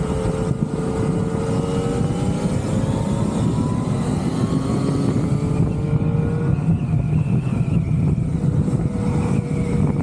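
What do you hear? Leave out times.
Engine of a ridden vehicle running under way, with steady wind and road rush.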